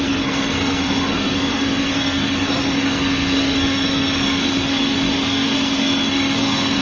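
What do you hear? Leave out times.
Woodmaster WM-442R double-end cutoff saw running, its two blade motors giving a steady hum with a high whine.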